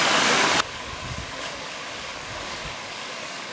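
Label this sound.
fountain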